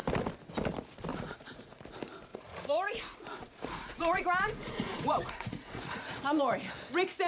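A horse's hooves clopping, followed by short rising-and-falling calls from the horse or voices in the second half.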